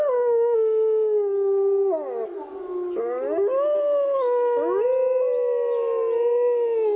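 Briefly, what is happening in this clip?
Grey wolves howling in chorus.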